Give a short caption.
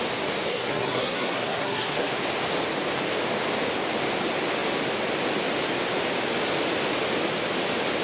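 Steady rush of a mountain river cascading over waterfalls in a gorge, running with a high flow of water.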